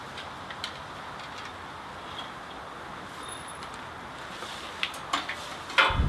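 Steady outdoor background hiss with a few light clicks and rattles from handling a plastic motor-oil jug, then a loud low thump near the end.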